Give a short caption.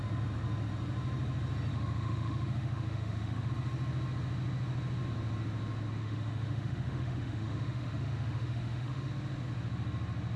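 Diesel freight locomotive running as it approaches at the head of a train: a steady low engine sound under a high whine.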